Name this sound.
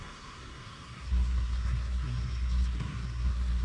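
wind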